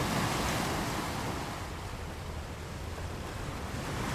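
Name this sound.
noise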